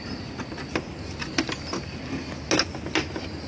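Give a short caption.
Near-quiet background with a faint steady high-pitched hum.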